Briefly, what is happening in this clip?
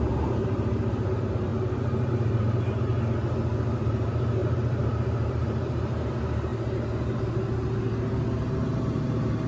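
Diamond DA40 NG's turbo-diesel engine and propeller running at takeoff power, heard inside the cabin as a loud, steady drone through the takeoff roll and climb-out.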